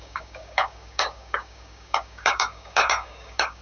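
Chalk writing on a blackboard: a faint, irregular string of short clicks and taps as a word is written.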